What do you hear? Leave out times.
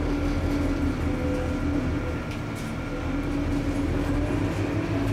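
Scania K230UB city bus heard from inside the passenger cabin while under way: a continuous diesel engine and drivetrain drone with road rumble.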